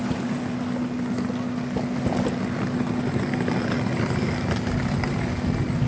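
Steady low mechanical hum of a docked ferry's engines, one unchanging tone under a rougher low rumble.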